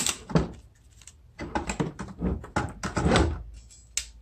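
Hand tools at work on a small electrical wire: rattling, scraping clicks of a wire stripper taking the insulation off, then two sharp clicks near the end from a ratcheting crimper being opened to take a butt connector.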